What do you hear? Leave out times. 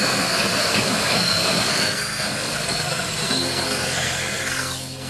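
Rotary tool whining at high speed as its small polishing bit grinds inside the eye of a steel hammer head.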